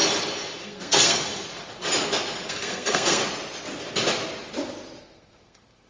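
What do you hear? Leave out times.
Metal being hammered: a run of irregular sharp blows, each with a short ringing tail.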